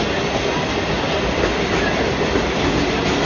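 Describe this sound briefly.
Italian electric regional passenger train rolling slowly along a curved track, a continuous rumble of wheels on rail with scattered clicks as the wheels pass over rail joints, and a low steady hum underneath.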